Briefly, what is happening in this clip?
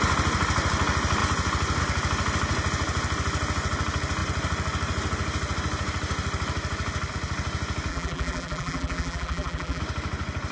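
Kentavr MB 1010DE-6 walk-behind tractor's single-cylinder diesel engine running steadily under load while its rotary tiller works through wet soil. It grows fainter as it moves away.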